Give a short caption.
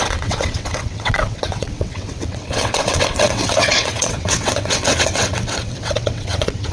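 A dog eating dry kibble from a stainless steel bowl: a steady stream of crunching and chewing, with pieces clicking and rattling against the metal.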